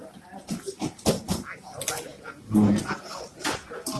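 Dining-hall background of scattered knocks and clatter and murmuring voices, with one short, louder call about three seconds in.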